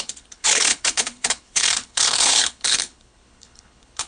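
Duct tape being pulled off the roll and pressed along the edge of a stack of glass panes: several short rips with crackly clicks between them, the longest a little past halfway.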